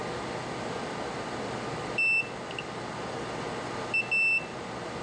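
Multimeter continuity tester beeping as its probe touches a jumper-wire repair. The beeps are short: one about two seconds in, then a quick double beep about four seconds in. Each beep signals continuity, that the connection is good.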